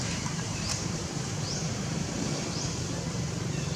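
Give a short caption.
Outdoor ambience.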